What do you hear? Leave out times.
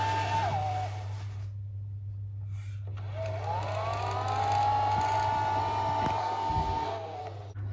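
SOMA Smart Shades 3 motor whining as it drives the blind's bead chain, started and stopped by swipes on the motor. It makes three runs.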